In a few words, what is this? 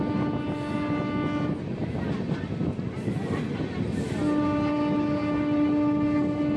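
train horn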